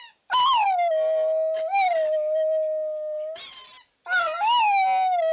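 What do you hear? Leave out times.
Dog howling.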